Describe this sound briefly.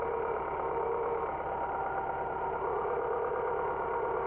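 Universal DT445 tractor's diesel engine running steadily under load while pulling a disc harrow.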